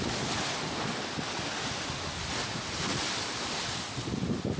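Sea waves breaking and washing against rocks, with wind buffeting the microphone. The surf surges about half a second in and again around three seconds in.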